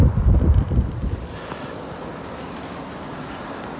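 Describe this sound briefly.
A car passing close by.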